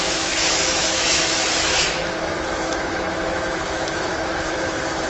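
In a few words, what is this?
machine hum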